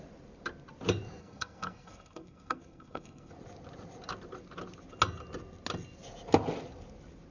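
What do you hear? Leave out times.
Irregular small clicks and taps of hand work at a variable frequency drive's terminal block, a small screwdriver working in the screw terminals.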